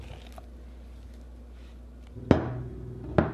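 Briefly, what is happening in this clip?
Spatula knocking and scraping against a glass mixing bowl while thick cookie dough is stirred, giving many small sharp clicks.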